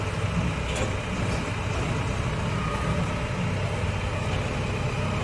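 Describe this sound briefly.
Telehandler driving slowly on concrete with its engine running steadily, plus a few sharp clicks.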